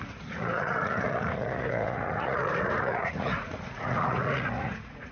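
Dogs growling in play while tugging on a rope toy together. The growling comes in two rough stretches: a long one of nearly three seconds, then a short break, then a shorter one.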